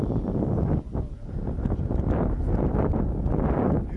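Wind buffeting the microphone: a loud, gusty rumble with no engine or motor tone in it, dipping briefly about a second in.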